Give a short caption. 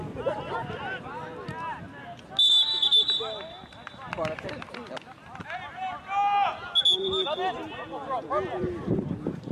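Referee's whistle.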